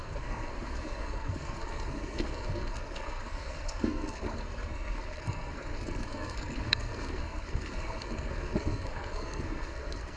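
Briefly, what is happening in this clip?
Underwater sound of a swimming pool picked up by a submerged camera: a steady low rumble of moving water with scattered faint clicks.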